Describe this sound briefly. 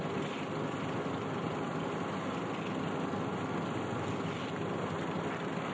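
A centrifugal olive oil separator humming.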